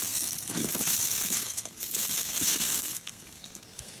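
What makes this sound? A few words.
footsteps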